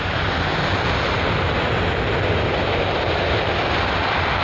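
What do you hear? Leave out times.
Jet noise from a Boeing P-8 Poseidon's twin CFM56 turbofan engines as it rolls along the runway.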